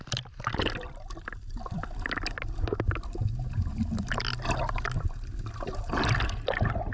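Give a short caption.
Water sloshing, splashing and gurgling around a camera dipped under the sea surface, heard muffled through its underwater housing over a steady low rumble.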